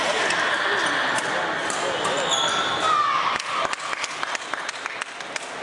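Badminton doubles rally on a wooden court: rackets striking the shuttlecock and shoes squeaking on the floor, over voices in the background. From about three seconds in, a quick irregular run of sharp taps.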